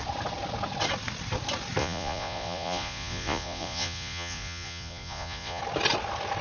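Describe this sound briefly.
Kachoris frying in oil in a steel kadhai, a steady sizzle with sharp clinks of a metal slotted spoon against the pan.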